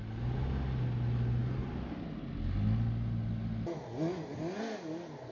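A motor vehicle engine runs with a steady low hum, its pitch stepping up slightly about two and a half seconds in. About three and a half seconds in it cuts off abruptly to a warbling tone that swoops up and down, and near the end it cuts back to the engine hum.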